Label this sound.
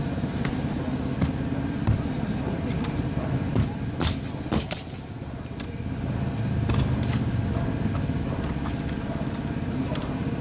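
nail gun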